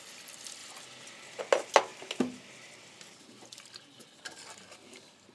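Wooden spoon stirring rabbit and pepper strips in a copper pan of vinegar and water: a quick run of four or five sharp knocks about one and a half seconds in, then faint light ticks and scraping.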